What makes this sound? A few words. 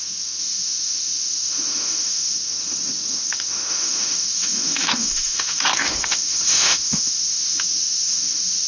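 rifle shot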